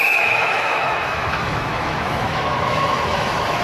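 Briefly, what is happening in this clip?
Court and crowd noise of a youth basketball game in a gym.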